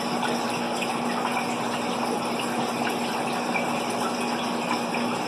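Aquarium water running steadily through a hang-on breeder box, an even rush with a steady low hum underneath.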